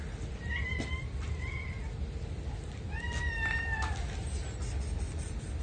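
A cat meowing three times, short calls about a second and one and a half seconds in, then a longer, louder meow near the middle.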